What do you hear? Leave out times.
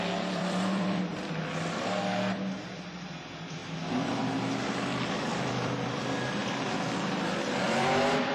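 Monster truck's supercharged V8 engine revving hard and easing off several times as the truck drives and jumps on dirt.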